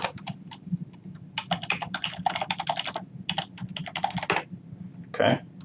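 Computer keyboard keystrokes: a run of quick typing of a switch command, densest about one and a half to two and a half seconds in, followed near the end by one brief, louder sound.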